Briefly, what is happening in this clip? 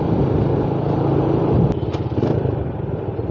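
Motorcycle engine running while riding.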